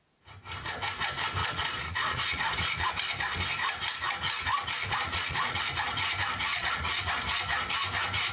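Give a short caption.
Fine-toothed hand saw cutting through a thin steel caliper beam held in a bench vise.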